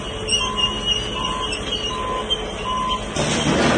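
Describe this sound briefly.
Heavy log-handling machinery running in a sawmill yard with a deep engine rumble.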